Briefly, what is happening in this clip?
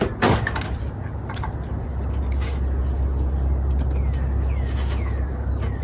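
Irregular sharp knocks, clicks and scrapes from gloved hands and a tool working at a house's roof eave and soffit.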